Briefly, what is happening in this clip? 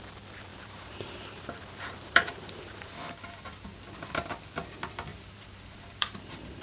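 Small metal blade tapping and scraping on a plastic radio case as acetone-softened plastic is pressed into a hole.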